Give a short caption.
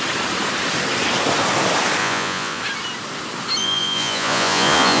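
Ocean surf.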